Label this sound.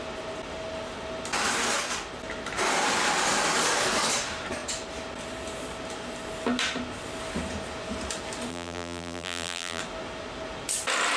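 power saw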